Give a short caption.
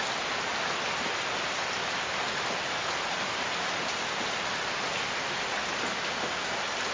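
Steady medium rain: an even hiss of falling rain with a few sharper drop ticks now and then.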